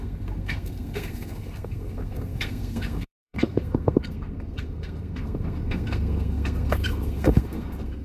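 Inside a vehicle's cab driving slowly along a rough dirt woods trail: steady low engine and road rumble, with scattered rattles and knocks from the bumps, one harder knock near the end. The sound cuts out briefly about three and a half seconds in.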